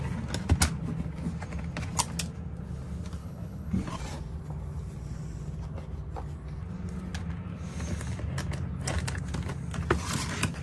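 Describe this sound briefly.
A cardboard keyboard box being handled and opened by hand: scattered taps, slides and scrapes of cardboard.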